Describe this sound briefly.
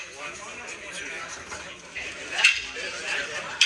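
Wooden escrima sticks clacking together in sharp, irregular strikes, about eight or nine through the stretch.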